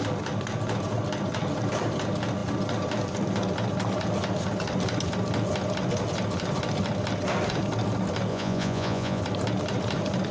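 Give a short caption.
Commercial spiral dough mixer running steadily, its spiral hook kneading a large batch of bread dough in a steel bowl. The motor hums with a fast, even mechanical rattle.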